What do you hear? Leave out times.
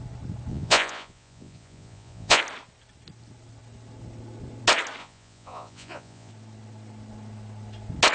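Glock pistol fired in slow single shots.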